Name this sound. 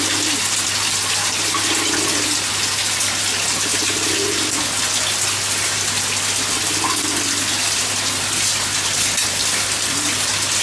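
dove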